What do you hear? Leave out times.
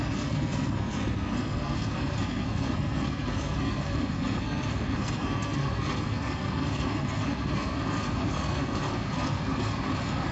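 Bizon Z056 Super combine's SW-400 six-cylinder diesel engine running steadily under harvesting load, getting gradually louder as the combine comes closer.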